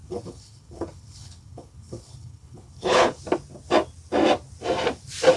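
Rubbing strokes as a foam applicator spreads ceramic coating over glossy ABS plastic trim. There are a few light, short strokes at first, then from about halfway a quicker run of louder, longer strokes.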